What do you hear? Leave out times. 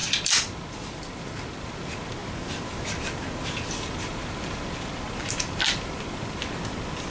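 Sharp clicks from the mechanism of an Umarex HDP50 CO2 pistol being worked by hand while it refuses to fire aluminium balls.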